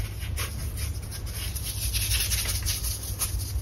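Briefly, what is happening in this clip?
Flat paintbrush scrubbing acrylic paint onto a canvas board: a faint dry scratching of the bristles in many short, quick strokes.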